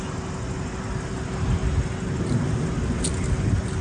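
Low, fluctuating rumble of wind buffeting the microphone, with a faint steady hum underneath.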